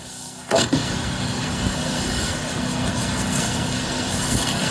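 Two sharp hammer blows on a timber foundation beam, one at the very start and one just under a second in, driving the beam down to level. After the second blow a steady engine hum sets in and runs on.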